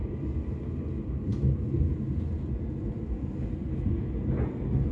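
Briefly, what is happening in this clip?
Electric train heard from inside the carriage, pulling away and gathering speed.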